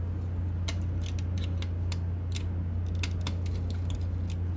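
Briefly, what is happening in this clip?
Small irregular clicks and clinks of a precision screwdriver, tiny screws and the plastic shell of a Logitech G604 wireless mouse being unscrewed and taken apart, over a steady low hum.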